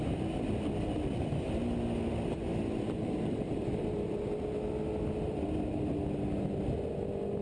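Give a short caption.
Honda CBR1100XX Blackbird's inline-four engine running at speed under loud wind rush on an onboard camera. The engine note rises and falls with the throttle.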